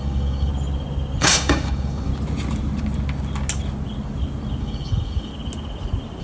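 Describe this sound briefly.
Slingshot shot.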